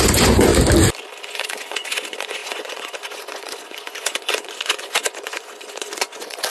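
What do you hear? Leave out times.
Handling noise.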